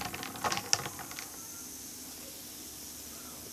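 Ice and a stirrer clicking against the inside of a glass of iced cola as it is stirred: a quick run of small clicks with a couple of sharper ones about half a second in, stopping after about a second and a half. After that only a faint hiss remains.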